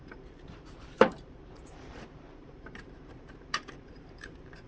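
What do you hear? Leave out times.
Small clicks and taps of thin laser-cut wooden model-kit parts being handled and pressed into their slots on a workbench.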